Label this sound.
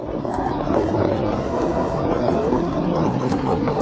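wind noise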